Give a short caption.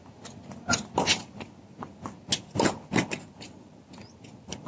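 Tennis rally on a hard court: sharp pops of the ball coming off racket strings, alternating with ball bounces on the court, about a dozen knocks at irregular spacing.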